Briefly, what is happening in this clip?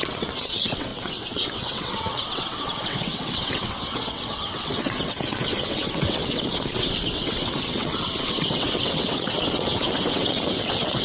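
A large flock of young chicks peeping continuously.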